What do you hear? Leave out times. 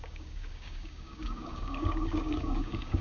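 Kayak being paddled through dense lily pads: paddle strokes and water splashing, with scattered small knocks and a low rumble through the hull.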